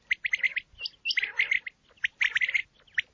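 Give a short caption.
Male common quail (batair) calling: rapid runs of sharp chirps, broken a few times by short phrases of three or four clear whistled notes.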